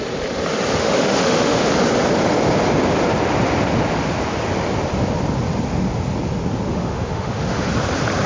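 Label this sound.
ocean waves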